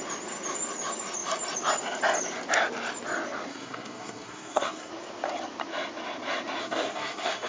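Dog panting hard, an even rhythm of about three breaths a second from about halfway through. A few short, sharp, louder sounds come about one and a half to two and a half seconds in.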